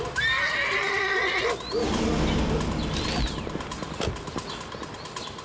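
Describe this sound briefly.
A horse neighing.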